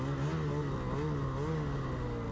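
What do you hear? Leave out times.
Snowmobile engine revving hard, its pitch rising and falling over and over as the throttle is worked through deep powder snow.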